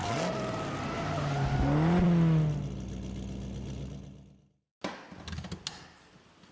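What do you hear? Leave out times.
Car engine running and revving.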